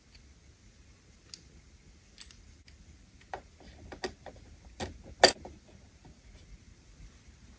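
Light clicks and clacks of miniature plastic dishes being set into a tiny metal wire dish rack. A few scattered clicks give way to a quick run of them a little after halfway, the sharpest clack just before the end of that run.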